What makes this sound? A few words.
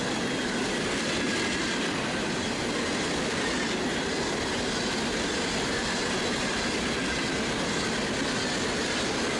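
freight train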